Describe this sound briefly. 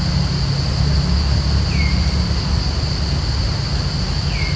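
Outdoor ambience.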